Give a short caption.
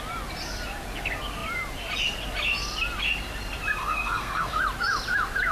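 Several wild birds chirping and calling, with short notes scattered throughout.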